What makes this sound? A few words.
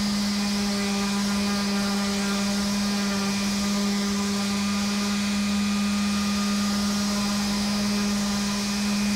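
motor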